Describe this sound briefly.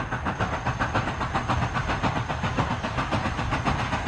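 Narrow-gauge steam train led by a 1916-built 2-8-2 Mikado locomotive, running steadily, with steam hiss and the cars rolling over the rails.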